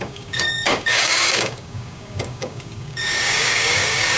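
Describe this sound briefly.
Metal bracket parts clicking and clattering as they are handled and fitted.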